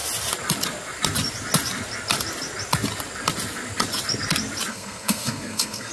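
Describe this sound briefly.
Dry rice-straw mulch rustling as seedlings are set into the soil by hand.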